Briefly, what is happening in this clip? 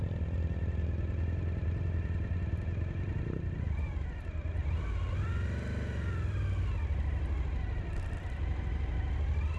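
Motorcycle engine running steadily under way.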